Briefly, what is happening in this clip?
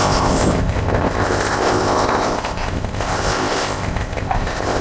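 Skis carving down a groomed piste.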